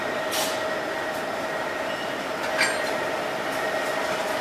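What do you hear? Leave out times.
Double disc surface grinder running steadily while grinding steel connecting rods, a constant drone with a held whine.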